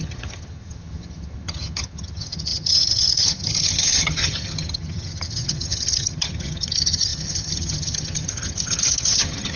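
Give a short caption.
Utility knife blade slicing through scored bars of soap.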